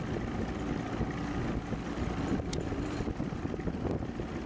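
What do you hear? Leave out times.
Outboard motor of a small Boston Whaler running steadily under way, with wind rumbling on the microphone.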